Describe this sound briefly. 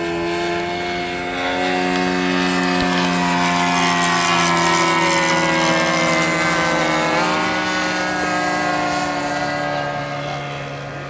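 Radio-controlled model airplane's propeller engine droning in flight.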